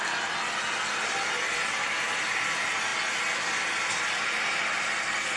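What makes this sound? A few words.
hair clippers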